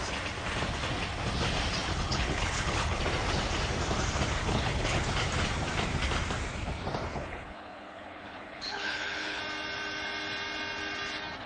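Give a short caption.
Train rolling past close by, its wheels rumbling and clattering over the rails.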